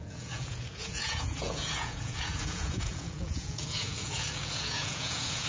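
Egg omelette sizzling on a flat iron griddle (tawa), with a metal spatula scraping against the griddle a few times as it is worked under the omelette to loosen it for turning.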